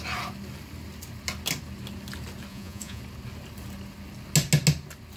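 Plastic fork clicking and scraping against a clear plastic salad container while salad is chewed. The loudest part is a quick run of three sharp clicks a little before four and a half seconds in.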